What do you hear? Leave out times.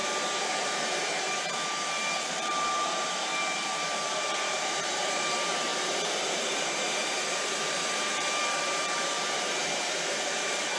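Handheld blow dryer running steadily throughout: a constant rush of air with a thin, steady motor whine over it.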